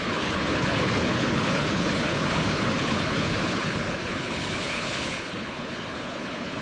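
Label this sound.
ocean waves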